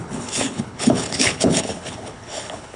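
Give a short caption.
Hands working wood blocking inside a wall cavity.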